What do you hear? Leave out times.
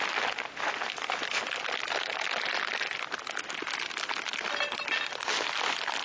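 Plastic bag of dry pasta crinkling as it is handled and tipped, with the hard pasta pieces rattling and pouring into a steel pan.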